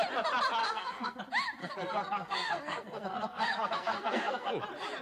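A group of people laughing and chuckling together, many voices overlapping.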